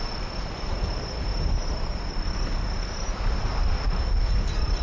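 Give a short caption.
Crickets trilling: one steady high, unbroken note over a low rumble.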